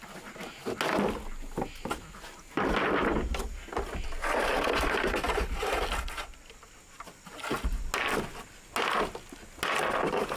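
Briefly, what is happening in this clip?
Irregular series of sharp knocks and cracks.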